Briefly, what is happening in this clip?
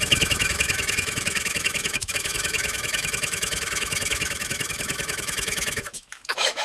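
Traditional wooden frame saw cutting through a timber block by hand, in runs of quick back-and-forth strokes.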